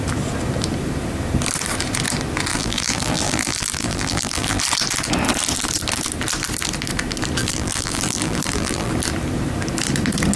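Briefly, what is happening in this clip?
Paper crinkling and crackling as hands fold and crease a sheet of baking paper into an origami water balloon, in many short sharp crackles.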